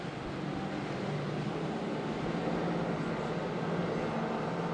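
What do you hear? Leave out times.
Motorboat engine running, growing gradually louder, over wind buffeting the microphone and the wash of waves.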